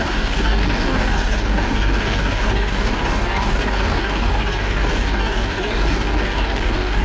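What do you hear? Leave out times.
Eicher 480 4WD tractor's diesel engine idling steadily.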